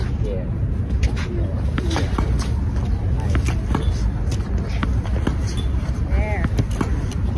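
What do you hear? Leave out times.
Tennis balls struck by a racket in a fed hitting drill.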